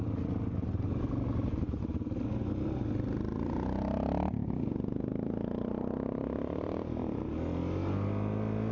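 Suzuki DR-Z400E's single-cylinder four-stroke engine pulling hard under acceleration. Its pitch climbs, breaks at an upshift about four and a half seconds in, climbs again and shifts once more about seven seconds in.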